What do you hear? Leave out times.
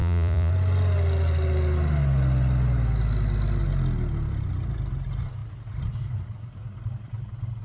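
Small Komatsu bulldozer's diesel engine working.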